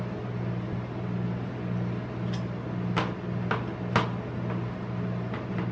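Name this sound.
spatula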